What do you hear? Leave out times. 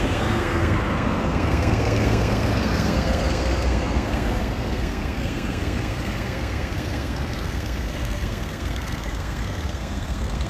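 Road traffic: cars and other vehicles passing steadily.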